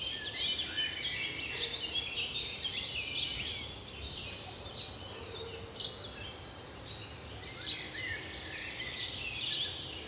A lot and a lot of juvenile Great Tit, Robin, Common Chaffinch, Common Buzzard, cyclists.
Thuin, Belgium, 3 June, ~11:00